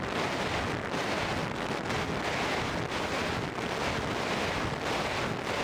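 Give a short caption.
Airflow rushing over the onboard camera of an Easy Glider Pro electric RC glider in flight, a loud steady rush with a fluttering edge.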